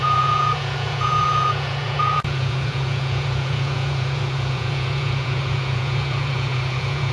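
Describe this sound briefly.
New Holland CX8090 combine harvester running steadily at work.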